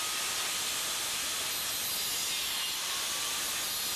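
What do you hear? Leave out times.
Angle grinder smoothing the edges of stainless steel bars.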